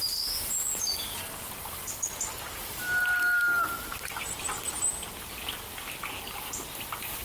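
Small birds chirping in short, high calls, with one louder held call about halfway through. A few light knocks as stuffed quinces are set down in a cast-iron pan.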